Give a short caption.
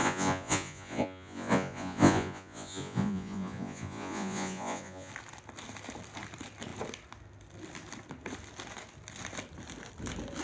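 Glossy printed packaging wrap being torn and crumpled off a parcel box by hand: irregular crinkling and ripping with frequent sharp crackles.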